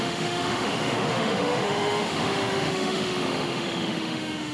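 2017 Aprilia RSV4 RF's V4 engine pulling hard under acceleration, heard onboard over heavy wind rush. The revs climb, an upshift drops the pitch about two seconds in, and the pitch then sags slightly in the next gear.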